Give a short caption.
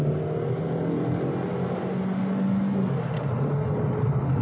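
2012 Skoda Octavia 1.6-litre engine accelerating hard from a standstill.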